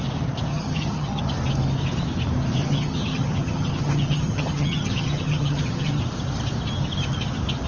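Small birds calling over and over in short chirps and clicks, the alarm calls of a flock mobbing a heron that has caught one of them. A steady low hum runs underneath.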